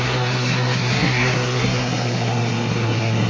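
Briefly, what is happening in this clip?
Cabin noise of a small single-engine propeller plane in flight: the engine and propeller run with a steady, loud drone and a deep hum.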